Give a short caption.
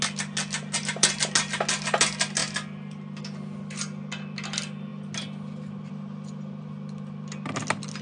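Metal parts of a smog pump being handled and fitted during reassembly: scattered sharp clicks and taps.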